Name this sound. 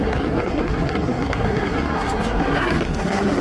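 skateboard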